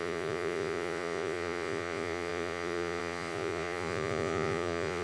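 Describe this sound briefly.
Workhorse commercial upright vacuum cleaner running steadily on carpet as it is pushed along, a constant motor drone with a steady tone over it. It is doing the dry-soil vacuuming of the carpet, pulling loose grit into its canister.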